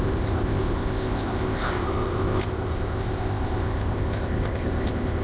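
Steady low machine hum with a faint constant tone, and a few faint clicks of wire being handled; the hum drops away near the end.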